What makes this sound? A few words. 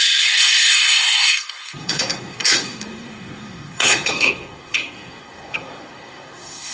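drill press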